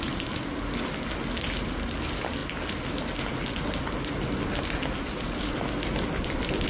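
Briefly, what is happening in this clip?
Steady rain falling, with many separate drop impacts heard close by over the continuous wash. No thunder stands out.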